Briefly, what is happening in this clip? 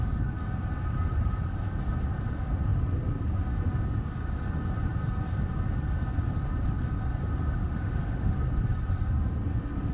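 Wind and road rumble on the microphone of a moving bicycle.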